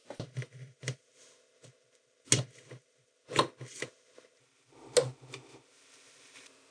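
Handling noises from the clipper's electric motor housing: a scattered series of short clicks and taps as pliers work at the carbon brush holders inside it.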